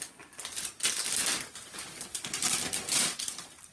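Plastic popcorn bag crinkling and rustling as it is handled, in two bursts of crackly noise, the first about a second in and the second past the middle.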